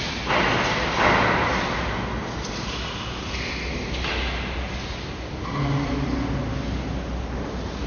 Via Wolkenstein, Bolzano BZ, Italia - 26.10.19 - Chiesa dei Cappuccini, interno
Interno della Chiesa dei Cappuccini. Il sacerdote spegne le candele e prepara la chiusura della Chiesa.
Registrato da Luisa Pisetta
BZ, TAA, Italia, 26 October 2019, ~11:00